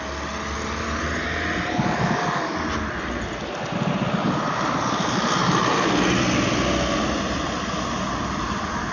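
Fixed-wing aircraft passing overhead. Its engine noise swells slowly to a peak about five and a half seconds in, then eases off over steady road traffic.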